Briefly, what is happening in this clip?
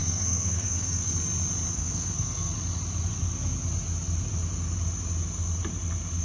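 A longtail boat's engine running steadily at a low pitch.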